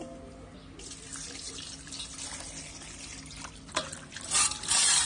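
Water running into a steel basin of cut cluster figs, then hands swishing and splashing the figs to wash out their milky sap. A sharp knock right at the start, and the loudest splashes near the end.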